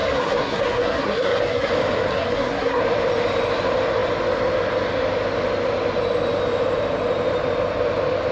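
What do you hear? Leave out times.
Virgin Trains East Coast InterCity 225 train with its Class 91 electric locomotive running slowly at the station, giving a steady hum that holds the same pitch and level throughout.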